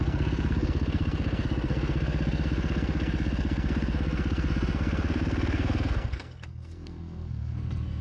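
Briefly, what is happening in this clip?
Motocross motorcycle engines revving, their pitch rising and falling as the bikes ride.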